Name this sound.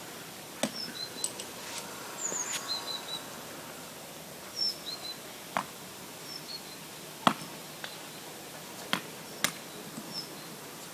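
swingball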